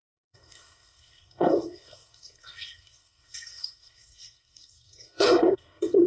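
Water splashing and dripping in a container: three louder splashes, one about one and a half seconds in and two close together near the end, with small trickling sounds between.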